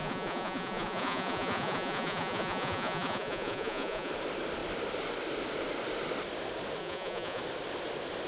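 Steady rush of running water close by, an even hiss without distinct splashes; its tone shifts slightly a few times.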